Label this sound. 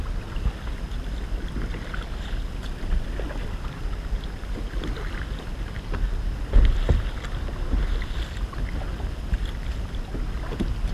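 kayak paddle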